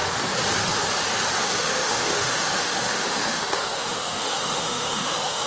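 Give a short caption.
River rapids: white water rushing over and between boulders, a loud, steady rush.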